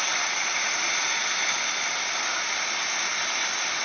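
Steady hiss of water spraying from a garden hose onto grass.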